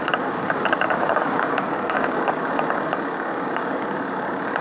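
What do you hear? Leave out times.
A moving vehicle rattling as it travels.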